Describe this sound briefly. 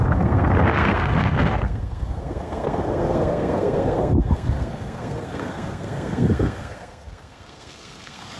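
Wind buffeting the phone's microphone while skiing downhill, a rough, rumbling rush with the hiss of skis on packed snow.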